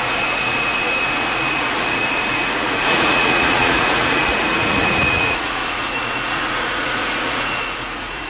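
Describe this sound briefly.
Harrier jump jet heard from inside the cockpit in low-level flight: a steady rush of jet engine and airflow noise with a thin high whine.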